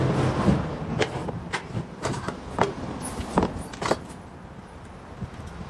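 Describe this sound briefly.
Scattered sharp clicks and wooden knocks as a cabinet box is put together with a pneumatic brad nailer: nailer shots and panels being handled and set on the bench, over a low steady hum.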